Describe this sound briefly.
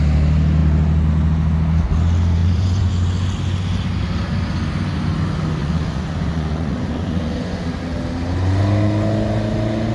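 Heavy fire-truck engines running as the apparatus drive slowly past in a line, a steady low engine drone.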